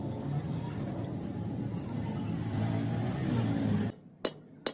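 Steady low mechanical running noise of workshop machinery, which cuts off abruptly about four seconds in. Then two sharp metal taps of a hammer on steel.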